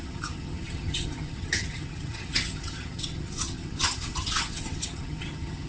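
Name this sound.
chewing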